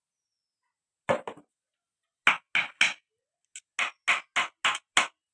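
A run of short, sharp metallic taps, about three a second, starting about a second in. A steel screwdriver is knocking against the metal retaining strips on a tractor gearbox's gear-shift cover as they are worked loose.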